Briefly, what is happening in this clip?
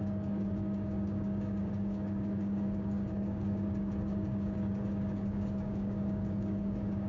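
A train running steadily, heard from the driver's cab: a constant hum over even running noise, with no change in pace.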